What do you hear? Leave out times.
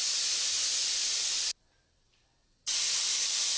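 Surya aluminium pressure cooker whistling.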